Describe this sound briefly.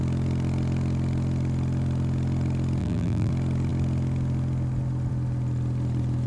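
Kawasaki W800's air-cooled 773 cc parallel-twin engine through its stock exhaust, pulling steadily at an even engine speed while riding.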